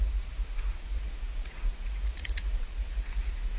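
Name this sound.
shotgun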